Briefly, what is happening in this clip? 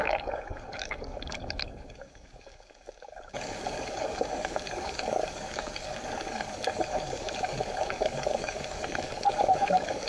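Sea water sloshing and gurgling around a camera held at the surface.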